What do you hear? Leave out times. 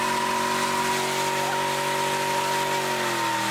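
Turbocharged dually race truck's engine held at high revs for a long stretch while the tyres squeal, a burnout.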